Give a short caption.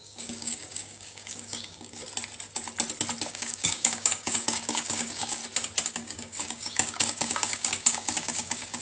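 A wire whisk beating egg yolks and sugar in a glass bowl.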